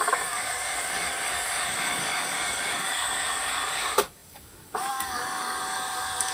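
Small electric gear motor of a 1/12 scale HG P805 Patriot launcher model running faintly as it turns the missile launcher. It runs for about four seconds, stops briefly, then runs again with a steady whine.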